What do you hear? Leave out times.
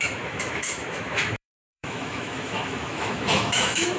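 Metal spoon clinking and scraping against an aluminium kadhai as watermelon rind pieces are handled in boiling sugar syrup: repeated sharp clinks in small clusters.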